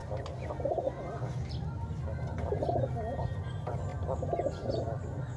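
Pigeons cooing: several low coos that come a second or two apart.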